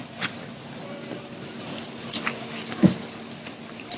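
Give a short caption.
Kayak paddle blades dipping and splashing in calm water, with water trickling and dripping off the paddle. A few sharper splashes or knocks stand out.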